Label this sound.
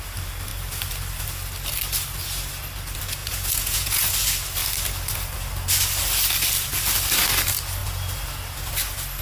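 leaf rustling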